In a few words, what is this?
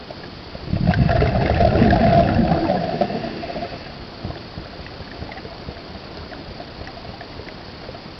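exhaled bubbles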